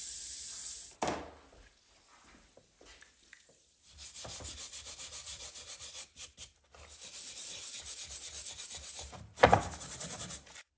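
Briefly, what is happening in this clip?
A stiff brush scrubbing loosened black rust sludge off an old iron hammer head after electrolysis, in fast, even strokes.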